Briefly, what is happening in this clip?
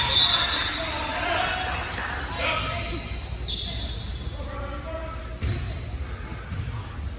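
Basketballs bouncing on a hardwood gym floor during a game, with indistinct calls from players and spectators echoing in the large hall.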